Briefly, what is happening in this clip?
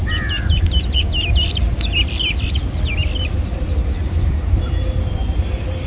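A bird calling.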